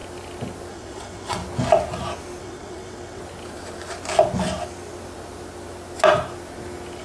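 Small kitchen knife cutting a strawberry on a wooden cutting board. The blade knocks sharply against the board three times, a couple of seconds apart, and the last knock is the loudest.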